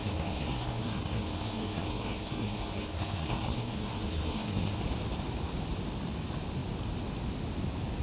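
Rough sea surf breaking and washing up the beach in a steady rush, with wind buffeting the microphone.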